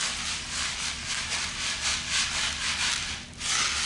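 Dry sand poured from a bowl into a plastic tray: a soft, fluctuating hiss of falling grains that dies away near the end.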